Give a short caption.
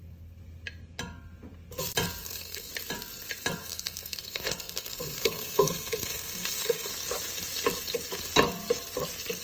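Wooden spatula clicking and knocking against a stainless steel pot while whole spices are stirred in hot ghee.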